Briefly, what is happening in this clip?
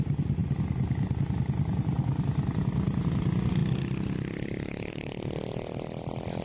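Road traffic on a bend: motorcycles and a car pass by. A heavily loaded truck's engine is heard coming closer.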